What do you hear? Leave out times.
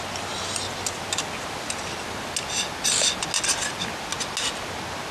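A spoon scraping and clinking against a metal canteen cup while the last of a meal is scooped out.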